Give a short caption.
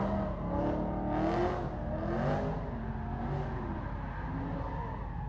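BMW E90 M3's V8 with its primary catalytic converters removed, a custom X-pipe and no rear muffler, revving hard in a string of pulls. Its pitch climbs and drops with each one, loud and raspy.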